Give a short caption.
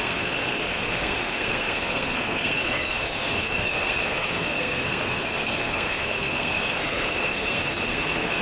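Steady high-pitched insect chorus holding two unbroken tones.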